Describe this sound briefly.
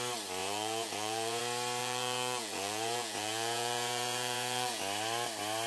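Stihl two-stroke chainsaw ripping lengthwise through a coconut log at high revs.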